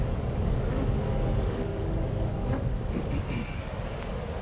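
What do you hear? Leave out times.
Honey bees buzzing around open hive boxes over a steady low rumble.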